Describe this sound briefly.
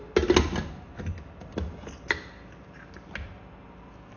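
Pressure cooker lid being fitted and locked shut by its handle.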